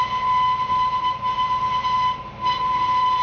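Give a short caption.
Air tool running with a steady high whine, dipping briefly a few times under load as spot welds in the truck's cab corner are cut out.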